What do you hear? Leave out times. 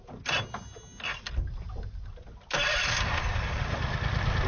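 Outboard motor, cowling off, being pull-started.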